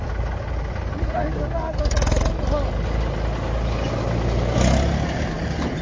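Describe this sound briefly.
Diesel engines of a JCB 3DX backhoe loader and a Mahindra tractor running steadily as the backhoe digs soil.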